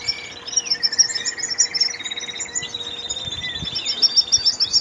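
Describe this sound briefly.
Many canaries singing at once: overlapping rolling trills and long held whistles that never stop. A few dull low thumps come through.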